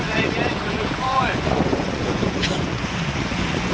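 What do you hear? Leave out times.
Wind buffeting the microphone over the steady low running of an inflatable coaching boat's outboard motor, with faint voices in the background.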